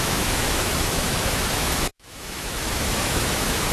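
Steady recording hiss, the background noise of a narration microphone. About halfway through it cuts out to silence for an instant, then fades back in over about a second.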